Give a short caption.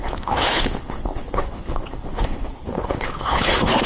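Close-miked wet mouth sounds of eating a cream-filled pancake: chewing and lip-smacking with many small clicks, and a few longer sucking sounds as whipped cream is licked off the fingers.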